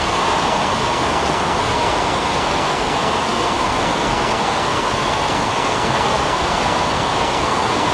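Steady rush of wind and aircraft noise through a bomber's open bomb bay in flight, even and unbroken throughout.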